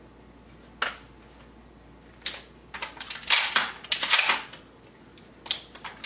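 Shotgun shells being pulled from a belt-mounted shell caddy and pushed into a shotgun's tube magazine through the loading port: a single sharp click about half a second in, then two runs of quick clicking and rattling of shells against the receiver, one from about two seconds in and one near the end.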